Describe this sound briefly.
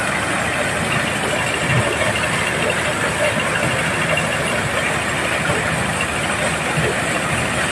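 Diesel-powered mobile corn sheller running steadily, its engine and threshing drum stripping kernels from the cobs fed into the hopper.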